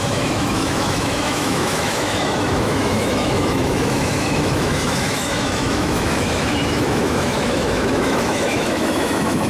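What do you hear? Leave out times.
A loud, steady rush of the empty intermodal well cars of a freight train rolling past close by, steel wheels running on rail.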